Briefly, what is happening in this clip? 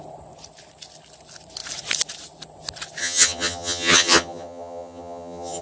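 Blue slime being stretched and pulled apart by hand.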